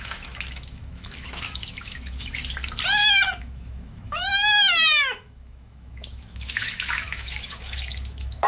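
A wet kitten meowing loudly three times as it is bathed, each meow rising then falling in pitch. Between the meows comes the splash of water poured over it from a metal bowl.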